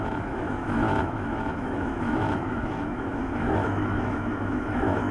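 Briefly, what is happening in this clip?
Dark ambient drone.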